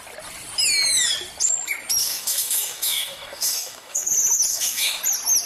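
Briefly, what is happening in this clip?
Small songbirds singing and calling: a dense run of high-pitched chirps, quick rising and falling whistles and rapid trills, one phrase after another with hardly a pause.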